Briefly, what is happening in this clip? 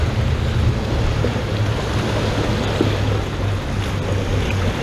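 Steady low wind rumble on the microphone, with small waves lapping against the pontoon boat.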